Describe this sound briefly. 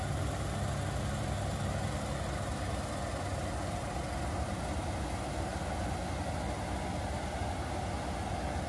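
A Fendt IDEAL 10T combine running steadily under load as it harvests wheat: its MAN 16.2-litre engine and threshing gear make a steady heavy drone.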